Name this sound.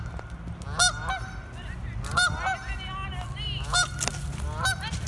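Canada goose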